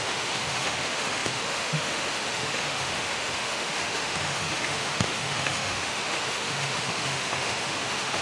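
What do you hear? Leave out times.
Steady rain falling on dense forest foliage, with a few sharper drop ticks now and then.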